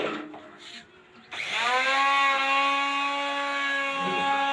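A handheld electric router is switched on about one and a half seconds in. Its pitch rises quickly as the motor comes up to speed, then holds steady as it runs. A short knock comes just before, near the start.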